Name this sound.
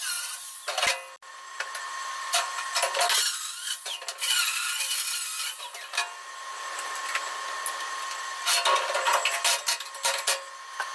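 angle grinder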